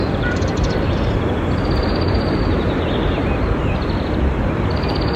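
Outdoor ambience: a steady low rumble of wind on the microphone, with birds calling now and then, several short high calls.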